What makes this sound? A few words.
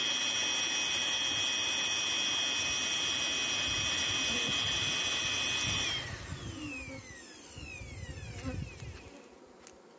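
motor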